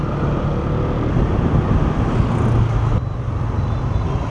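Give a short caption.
Motor scooter riding in road traffic: its small engine hums steadily under rushing wind noise on the helmet microphone.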